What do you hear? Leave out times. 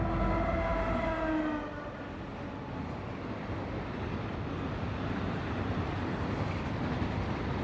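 Locomotive horn sounding a long chord-like blast as a greeting.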